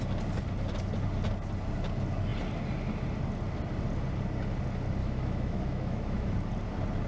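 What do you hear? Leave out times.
Diesel semi-truck engine running steadily at low speed, a constant low drone heard from inside the cab.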